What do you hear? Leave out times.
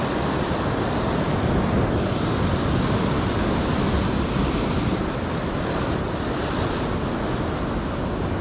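Ocean surf breaking and washing over rock ledges in a steady rush, with wind on the microphone.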